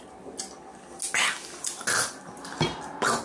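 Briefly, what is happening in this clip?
A person's short, sharp sucking and huffing sounds at the mouth, about ten of them at irregular spacing, while sucking a lemon to cut the taste of a mouthful of pure Sazón seasoning.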